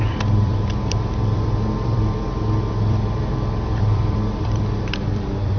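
A few light clicks from handling an old 1970s Canon film camera as its back is unlatched and opened, over a steady low hum.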